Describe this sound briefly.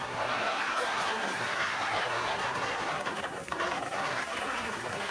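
The MTK-2, a small self-built rail vehicle, running along the track, its wheels rattling and clacking on the rails with scattered knocks over joints.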